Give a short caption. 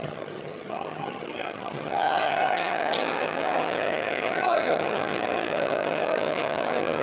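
Voices of a small football crowd shouting and calling, with a few sharp knocks.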